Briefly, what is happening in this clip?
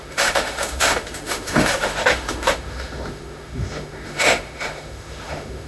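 Irregular light clicks and knocks as a bare LCD TV panel is handled and shifted on a wooden board.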